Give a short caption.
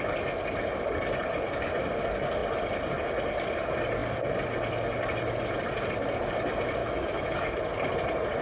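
Steady background hum and hiss, with faint scattered clicks.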